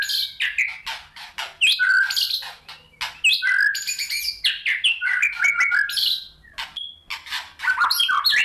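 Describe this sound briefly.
White-rumped shama (murai batu) singing loudly and without let-up: long runs of rapid, varied whistled and chattering phrases laced with sharp clicks, broken by a few brief pauses.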